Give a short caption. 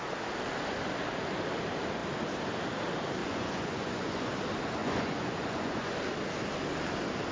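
Ocean waves breaking and whitewater rushing, a steady wash of noise without a break.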